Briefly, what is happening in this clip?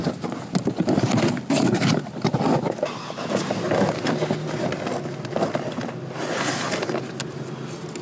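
Handling noise: irregular rustling and crinkling of packaging with many sharp knocks and taps, as things are moved about close to the phone's microphone.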